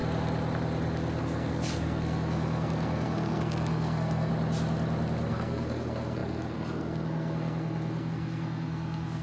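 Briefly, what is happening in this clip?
Blue Bird Wanderlodge motorhome's rear diesel engine running steadily, with its water pump freshly rebuilt, new thermostats and the alternator belt tightened. The sound fades as the bus moves away, with a few short hisses of air.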